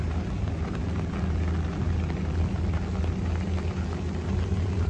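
Rain falling, over a steady low rumble.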